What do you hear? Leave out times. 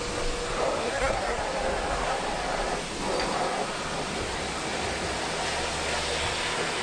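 Steady loud rushing hiss of workshop noise, with light knocks and rattles from hand work.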